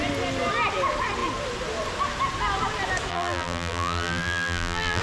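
People's voices talking and calling over a steady rush of water.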